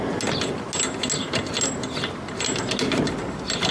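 Wrench clicking and ticking in quick, irregular metal clicks as it turns a 10 mm bolt into a bracket.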